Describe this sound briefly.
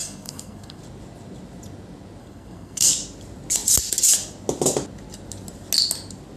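Spring-loaded desoldering pump (solder sucker) being cocked and fired on a circuit-board solder joint: a string of short hissy clicks.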